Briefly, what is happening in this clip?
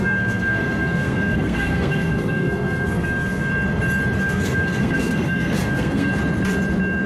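A long rake of grain hopper wagons rolling past close by: a steady noise of steel wheels on the rails, with a few sharp knocks along the way. A steady high-pitched ringing tone sounds over it throughout.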